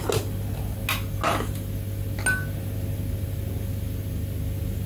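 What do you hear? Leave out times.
Hard plastic clicks and knocks from a Tupperware Turbo Chef pull-cord chopper being taken apart by hand, its lid and blade unit handled against the bowl. About seven sharp clicks.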